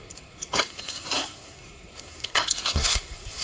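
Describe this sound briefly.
Nylon tent fabric and a sleeping bag rustling as they are handled, with scattered light clicks and knocks of camping gear.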